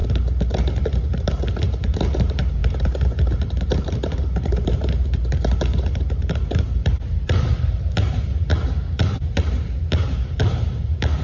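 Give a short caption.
Two basketballs being dribbled on a hardwood gym floor.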